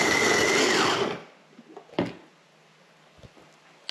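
Small electric food chopper, motor on top of a glass bowl, running steadily with a whine while it grinds dried bread into breadcrumbs. It switches off and winds down about a second in, followed by a single knock about a second later.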